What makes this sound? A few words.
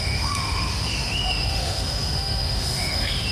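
bird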